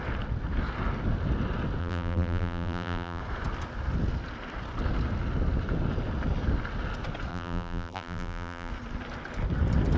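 Wind buffeting the microphone of a mountain biker's camera at speed, over the rumble of knobby tyres rolling on a dirt trail and scattered small clicks and rattles from the bike; it grows louder near the end.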